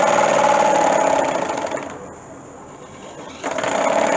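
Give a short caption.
Model two-cylinder oscillating steam engine (horizontally opposed, single-acting, 5 cc) running on steam from a propane-fired boiler, with a steady hiss of steam. The loudness rises and falls several times.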